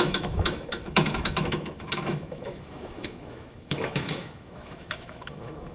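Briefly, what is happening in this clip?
Socket ratchet wrench clicking rapidly as bolts on a snowblower's carburetor bracket are run in and tightened.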